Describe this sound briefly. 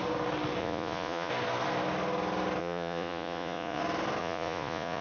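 Supercharged engine of a VK Holden Commodore screaming at high revs through a burnout, its rear tyres spinning in clouds of smoke. The revs drop and climb again several times.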